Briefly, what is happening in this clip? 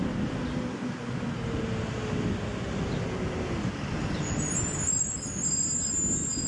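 A flatbed tow truck's diesel engine running as the truck pulls up.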